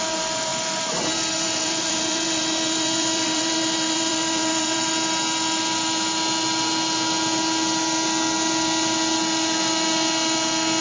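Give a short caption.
Gravograph IS900 engraving machine running, its spindle cutter engraving lettering into a sign plate as the head traverses. A steady high whine with several held tones.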